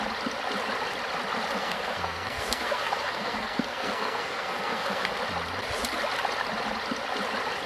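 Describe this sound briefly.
Steady rushing of flowing river water.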